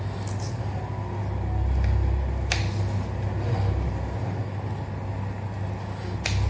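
Kitchen knife slicing green chillies on a plastic cutting board, with two sharp taps of the blade on the board, about two and a half seconds in and near the end. A steady low rumble runs underneath.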